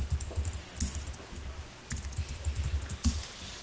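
Typing on a computer keyboard: a run of short, irregular keystrokes, with a couple of sharper clicks among them.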